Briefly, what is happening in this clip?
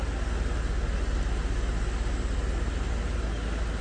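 1.5-ton Lennox heat pump outdoor unit running steadily, its compressor and condenser fan giving a constant low hum with a fan airflow rush.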